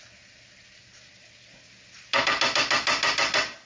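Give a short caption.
A small utensil tapping quickly against a little cup of Dijon mustard, knocking the mustard into the pan.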